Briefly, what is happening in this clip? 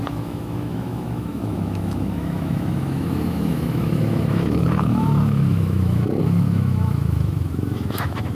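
A motor vehicle's engine passing by.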